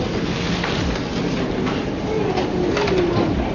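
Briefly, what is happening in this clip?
Plates, trays and cutlery clinking and clattering at a self-service buffet counter.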